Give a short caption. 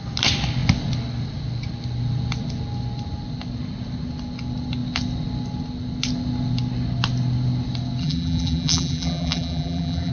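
Scattered light clicks and knocks.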